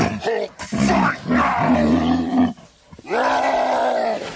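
Camel groaning calls: a few short ones, then two long drawn-out groans, the last held almost level for about a second before it drops away.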